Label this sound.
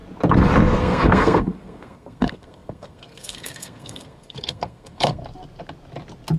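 sunroof motor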